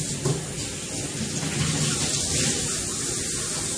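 Kitchen sink faucet running steadily while a microfiber cleaning cloth is rinsed out under it by hand, with a short knock at the very end.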